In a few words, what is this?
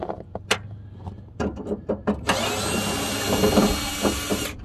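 cordless drill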